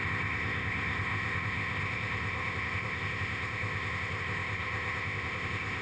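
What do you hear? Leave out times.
Paramotor engine and propeller running at a steady, constant throttle in cruising flight, a loud even drone that does not change.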